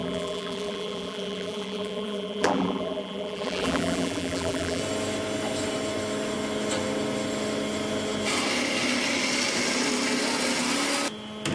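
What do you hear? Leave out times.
BS 360 CNC band saw running on an automatic mitre-cutting cycle: a steady machine hum with several fixed tones, broken by a few spells of hissing, rushing noise that come and go.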